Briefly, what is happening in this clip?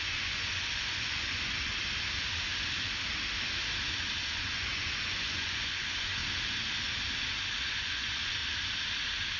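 Loud, steady wind rush over a helmet-camera microphone during a base-jump freefall.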